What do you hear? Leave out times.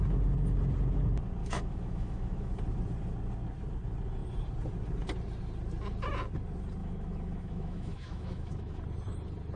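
Low rumble of engine and road noise inside a moving car's cabin.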